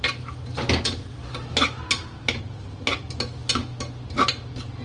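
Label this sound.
stirring spoon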